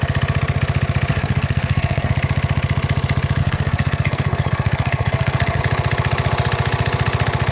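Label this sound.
lawn mower engine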